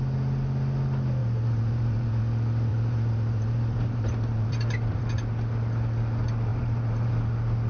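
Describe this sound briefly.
Chevrolet 5.3L LM7 V8 exhaust droning steadily under load, first through a Cherry Bomb M-80 muffler heard inside the pickup's cab.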